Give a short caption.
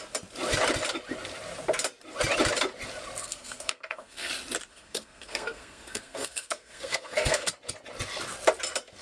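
An Exmark mower's small engine being cranked over and sputtering in irregular bursts without settling into a steady run. It is hard-starting because the choke is not fully on.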